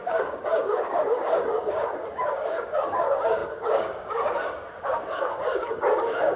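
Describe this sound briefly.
Several kennelled pitbull-type dogs barking and yipping over one another in a continuous din.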